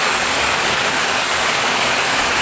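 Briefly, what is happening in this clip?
Steady rush of water pouring into a stone-edged bathing pool, churning white where it flows in.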